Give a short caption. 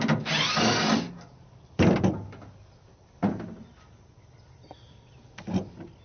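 Cordless drill running in two short bursts, backing out screws from a sheet-metal meter pedestal cover, among scattered knocks.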